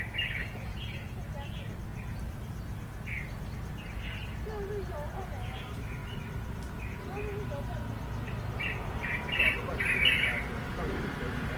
Hsiao Liouciou Island, Pingtung County - Birds singing
In the side of the road, Birds singing, Traffic Sound
Zoom H2n MS +XY
Pingtung County, Taiwan, 1 November, 10:53